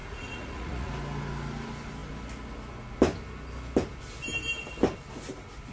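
Three sharp taps or clicks about a second apart over a steady low background hum, from hands handling tools on a TV panel on a workbench.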